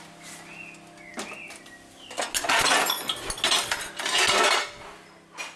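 Crockery and a dishwasher rack clattering and clinking as clean dishes are handled and lifted out of the dishwasher. It is quiet at first, then comes a run of clatters from about two seconds in.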